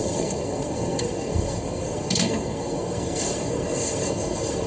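Nylon spatula working beaten egg in a frying pan: soft scraping with a few knocks on the pan, the loudest about halfway through, over a steady low hum.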